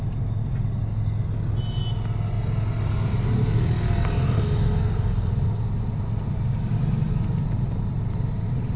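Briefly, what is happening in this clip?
Road traffic and a car's engine heard from inside the car: a steady low rumble.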